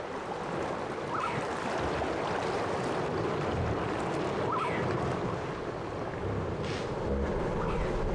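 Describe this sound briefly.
Hippopotamus bulls charging through a shallow river: heavy splashing and churning water, with a few short animal calls.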